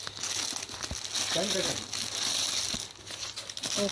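Clear plastic packaging crinkling and rustling as a packed saree is handled and opened.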